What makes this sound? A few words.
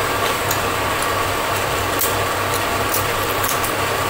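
eating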